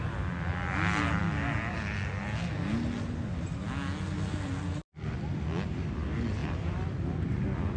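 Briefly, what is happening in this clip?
Motocross dirt bike engines on the track, revving up and falling away over and over as the riders accelerate and shift.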